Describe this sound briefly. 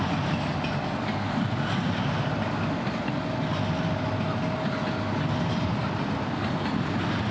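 Double-stack intermodal freight cars rolling past: a steady rumble of steel wheels on rail, with a regular clickety-clack as the wheel sets pass.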